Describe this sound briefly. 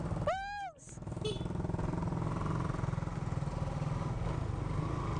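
Suzuki Raider 150 Fi's single-cylinder engine running steadily while the bike is ridden.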